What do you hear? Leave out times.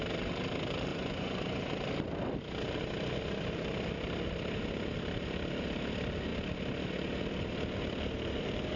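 Rental kart's engine heard from on board, running hard on a lap, its pitch wavering up and down with the throttle through the corners. Under it is a steady rushing noise.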